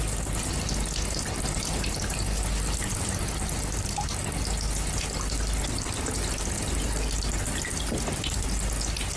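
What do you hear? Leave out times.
Water from a tap running into a bathroom sink.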